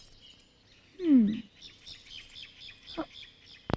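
Small birds chirping quickly and continuously, with a brief human voice sound falling in pitch about a second in and a sharp click just before the end.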